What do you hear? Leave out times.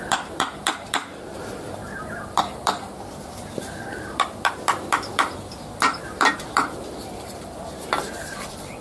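Light hammer taps on a wooden dowel, driving a rope-type rear main bearing seal down into its groove in a 308 V8 engine block.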